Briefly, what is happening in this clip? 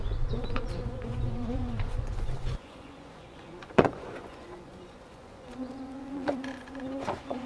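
Flying insects buzzing close by, their hum wavering in pitch and coming and going.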